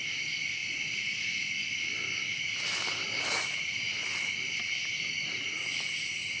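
Steady chorus of crickets, with a couple of brief faint rustles a little past the middle.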